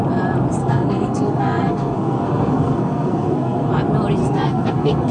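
Steady road and engine noise inside a moving car at road speed, with a woman's voice talking over it in snatches.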